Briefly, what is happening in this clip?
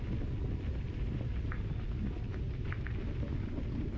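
Wind buffeting the microphone and rumble from riding a bicycle along a dirt trail, with a few short high chirps over it.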